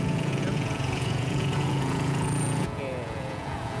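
Small motorcycle engine of a passenger tricycle running steadily, its sound dropping away about three seconds in.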